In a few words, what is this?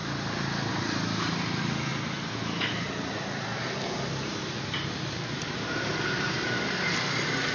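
vehicle engine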